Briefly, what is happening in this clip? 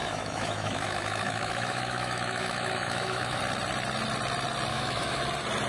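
Diesel tractor engine labouring under heavy load as it hauls a loaded earth trolley through loose dirt.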